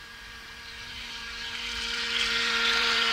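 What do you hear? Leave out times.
Small electric RC toy boat running on power level 1.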